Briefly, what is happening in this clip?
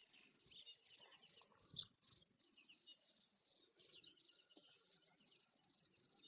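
An insect, cricket-type, chirping in a steady, even rhythm.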